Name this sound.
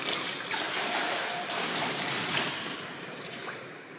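pouring liquid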